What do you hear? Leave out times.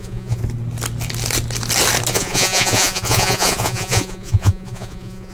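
Plastic wrappers of Panini Prizm football card packs being torn open and crinkled by hand, in irregular bursts with short pauses between them.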